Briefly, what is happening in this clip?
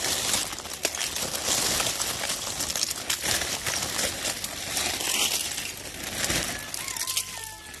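Ice-glazed plastic tarp crinkling and crackling steadily, a dense run of sharp crackles.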